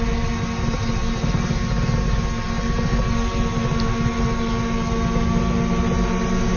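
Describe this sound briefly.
A small quadcopter drone's motors and propellers running in flight, heard through its own onboard microphone: a steady, even hum of several tones with a rush of air noise.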